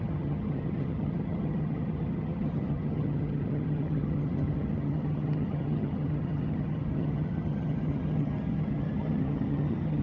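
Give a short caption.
Steady cabin noise of an Airbus A319 on final approach, heard from a seat beside the engine: jet engine and airflow noise with a low hum and a thin, steady high tone.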